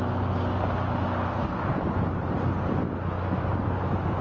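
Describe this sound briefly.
Highway traffic: a steady rush of tyres from passing cars and trucks.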